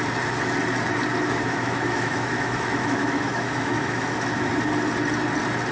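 Metal-cutting bandsaw running steadily as its blade cuts a 45-degree miter through square steel tubing. It stops abruptly near the end.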